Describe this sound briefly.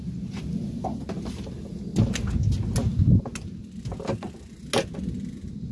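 Low rumble of wind on the microphone, with scattered clicks and knocks from a heavy fishing rod and reel being worked against a hooked fish on a boat deck.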